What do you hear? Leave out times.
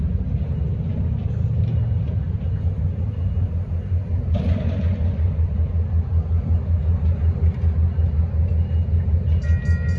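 Road traffic passing over a steady low rumble.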